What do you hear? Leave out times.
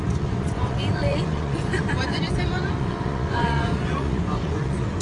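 Steady road and engine noise inside the cabin of a moving car, a constant low rumble.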